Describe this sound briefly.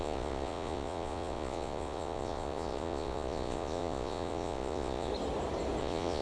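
Small birds in the surrounding woodland give short, high chirps now and then over a steady low rushing background that slowly grows quieter.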